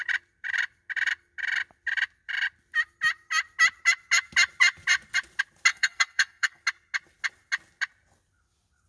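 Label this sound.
turkey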